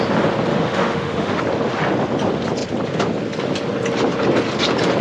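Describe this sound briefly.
Wind buffeting the microphone on an open boat deck, with water washing against the hull, a faint steady hum underneath and scattered short ticks.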